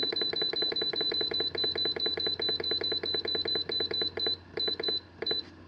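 Alpicool C20 portable fridge's control panel beeping in a fast, even run of short high beeps as the minus button is held and the set temperature steps down. Near the end come a few separate beeps, then it stops.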